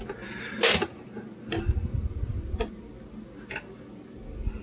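Small clicks and taps of a turntable's automatic-mechanism linkage being worked against its metal motor plate by hand: one sharper click just under a second in, then three fainter ones about a second apart, with soft handling noise between.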